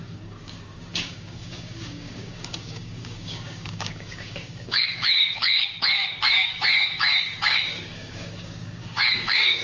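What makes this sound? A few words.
dog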